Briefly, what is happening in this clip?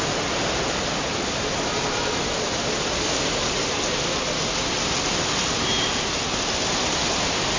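Heavy rain falling steadily on pavement and road, a dense even hiss.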